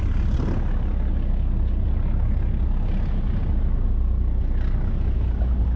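Steady low drone of a fast passenger ship's engines, heard on board while it is under way.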